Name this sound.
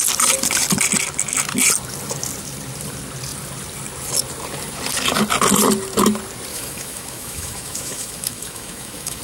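stream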